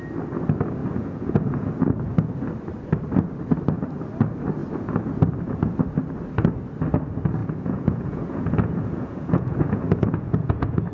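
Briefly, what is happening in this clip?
Large aerial fireworks display: dense, overlapping shell bursts making a continuous rumble, with many sharp cracks on top.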